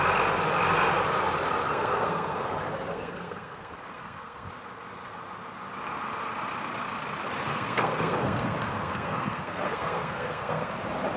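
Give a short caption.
Combine harvester running while harvesting corn: a steady mechanical drone with a high, held whine.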